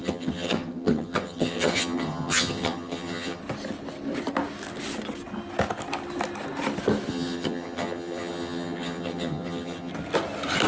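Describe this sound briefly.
Cardboard packaging being opened and handled: flaps pulled open and an inner box slid out, with scattered sharp cardboard clicks, scrapes and rubbing.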